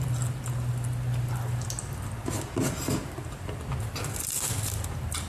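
Fingers picking apart grilled milkfish make a few soft clicks and crackles, with a cluster about four seconds in, over a low hum.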